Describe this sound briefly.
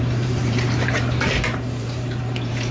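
Knife chopping raw potatoes on a plastic cutting board.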